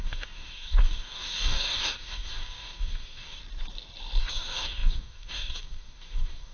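Wind buffeting the microphone in uneven gusts, with a steady hiss and one sharp knock about a second in.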